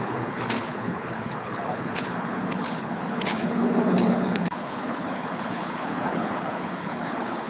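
Steady traffic rumble with several short, high spray-paint hisses over the first half. A low hum swells just before the middle and the sound breaks off abruptly, then the rumble resumes.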